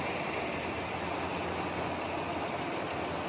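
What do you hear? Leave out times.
Iseki HC80P rice combine harvester running steadily at close range while it cuts and threshes rice: a continuous engine drone with low humming tones under the even noise of the working machinery.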